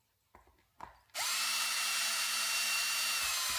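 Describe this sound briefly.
Cordless drill-driver backing a screw out of the metal housing.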